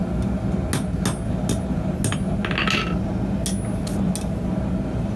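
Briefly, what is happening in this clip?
A hand hammer striking red-hot coiled 6 mm mild steel bar on an anvil.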